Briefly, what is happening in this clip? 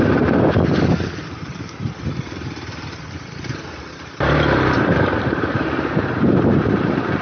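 Hero Xpulse 200 4V's single-cylinder engine running at low trail-riding revs, the pitch rising and falling with the throttle.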